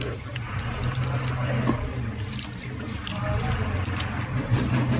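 Scattered light clicks and rustles of small smartphone parts being handled on a workbench, over a low steady hum.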